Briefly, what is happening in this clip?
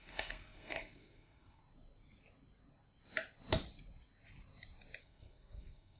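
Short, sharp plastic clicks and snips at irregular intervals as the leftover burr is trimmed off a cut-down plastic drone propeller.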